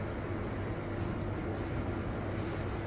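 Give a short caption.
Loud, steady rumbling noise with a constant low hum beneath it, unchanging throughout, with no speech.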